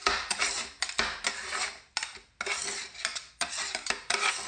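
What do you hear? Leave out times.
Two metal spatulas clacking and scraping on the frozen steel plate of a rolled ice cream machine, chopping Cheetos into a pink ice cream base. The strokes start as quick taps.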